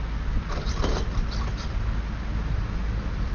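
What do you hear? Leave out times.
Chairlift ride: a steady low rumble of the moving chair and cable, with wind on the microphone.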